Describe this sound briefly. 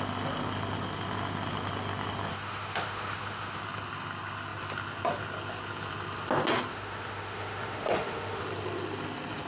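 Plastic freezer bag crinkling and crackling as it is pressed down and sealed in a sous-vide water bath, over the steady low hum of the running BONIQ immersion circulator. Later come a few sharp knocks, the loudest two close together, as things are set in place on the container.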